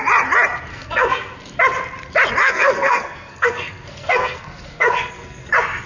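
A dog barking over and over: quick runs of three or four barks at the start and about halfway, with single barks every half second to a second between them.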